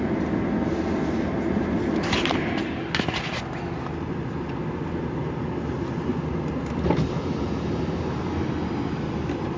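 Steady hum of a car idling, heard from inside the closed cabin, with a couple of brief rustles about two and three seconds in.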